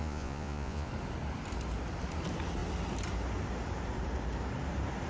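Steady rumble of passing road traffic, with a couple of faint clicks around the middle.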